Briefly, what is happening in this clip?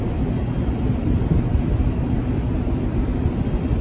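Steady low rumble of outdoor city background noise, with a faint constant hum running through it; no single event stands out.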